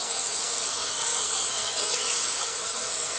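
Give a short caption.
Plasma torch on a CNC plasma table cutting through steel sheet: the arc and its air jet hiss steadily as the torch travels along a straight cut.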